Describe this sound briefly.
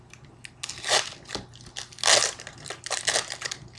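Plastic trading-card pack wrapper crinkling in several short bursts as the pack is opened and the cards are slid out.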